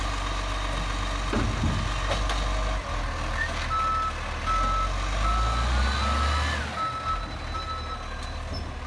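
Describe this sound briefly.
Side-loading garbage truck with a Bucher body, its engine running while the mechanical arm empties wheelie bins.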